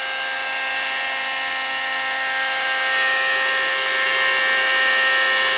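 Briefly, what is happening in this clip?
Thunder Tiger Raptor radio-controlled helicopter hovering, its nitro glow engine and rotors giving a steady high-pitched whine whose pitch wavers slightly with throttle.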